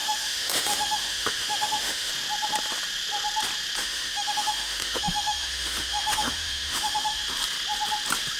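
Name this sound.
wading water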